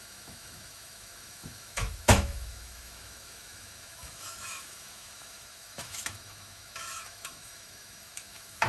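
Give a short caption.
Ghee-brushed paratha sizzling steadily on a hot tawa.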